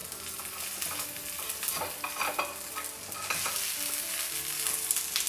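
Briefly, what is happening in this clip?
Oil sizzling in a frying pan around potato-and-cheese pancakes. A steel spatula scrapes and taps against the pan several times as the pancakes are lifted out.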